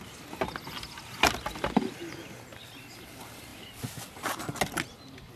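Cardboard firework tubes and their cardboard box being handled: a few sharp knocks and rustles, the loudest about one and a half seconds in, with another cluster about a second before the end.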